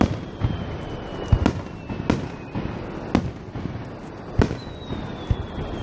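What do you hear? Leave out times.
Aerial fireworks display.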